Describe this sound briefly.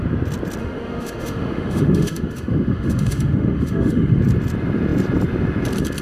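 A long train led by an Amtrak ACS-64 electric locomotive approaching and rolling in, a steady rumble of wheels on rail with many sharp clicks and ticks scattered through it.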